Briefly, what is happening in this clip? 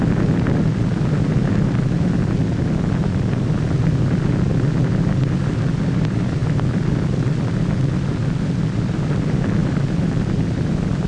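Roar of an atomic explosion on an old film soundtrack.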